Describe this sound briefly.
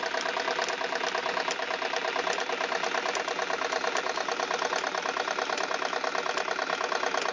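Wilesco D22 electrically heated model steam engine running steadily, its exhaust chuffing in a fast, even beat, along with the running of the belt-driven line shafts and model workshop tools it powers.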